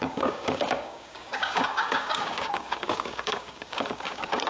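Plastic bottles and packets knocking, clicking and rustling as a bottle is put into a supply tote and the tote is rummaged through. The clicks come in a quick cluster in the first second, with a rustle in the middle.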